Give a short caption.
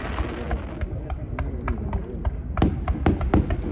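Aerial fireworks display: a quieter lull.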